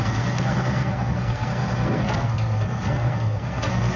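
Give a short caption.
Yanmar mini excavator's diesel engine running under load while working a big tree.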